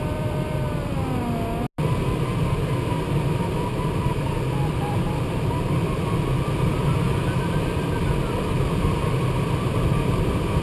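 Steady rush of airflow in the cockpit of a DG300 glider in flight. Underneath it the variometer's audio tone slowly rises and falls in pitch and beeps briefly at times. The sound drops out for an instant about two seconds in.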